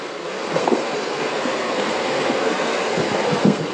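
Creek water rushing out through a small hand-built dam that has just been opened, the pond starting to drain. The rush swells over the first second and then runs steadily, with two sharper splashes, one about a second in and one near the end.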